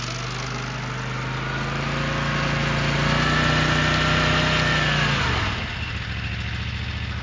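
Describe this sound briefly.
Homemade SM-002 snowmobile with a Loncin 30 hp engine, running under load as it drives off through the snow. The revs rise, the sound drops off to a fainter level.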